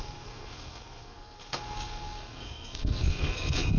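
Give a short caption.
Wind chimes ringing in a light breeze: several long ringing tones at different pitches overlap and fade, with a few light strikes.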